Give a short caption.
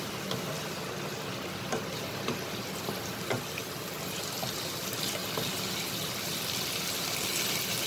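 Mushroom and capsicum masala sizzling in a nonstick kadai as it is stirred with a wooden spatula: a steady frying hiss, with a few sharp knocks of the spatula against the pan.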